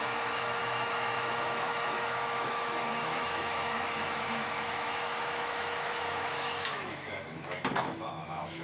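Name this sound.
heat gun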